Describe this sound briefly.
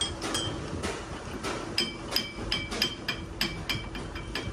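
Hammer striking metal again and again: a few scattered blows.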